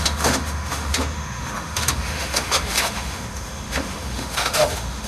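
Scattered light clicks and knocks of something being handled, some in quick clusters, over a low steady hum.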